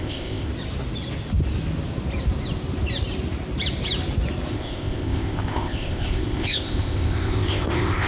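Small birds chirping in short, falling calls over a steady low background rumble. A dull knock comes about one and a half seconds in, and near the end a tennis racket strikes the ball sharply, the loudest sound here.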